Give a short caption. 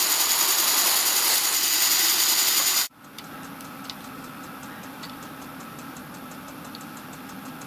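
Pillar drill running as its bit cuts a tapping-size hole into a solid cast iron cylinder block, a steady even noise.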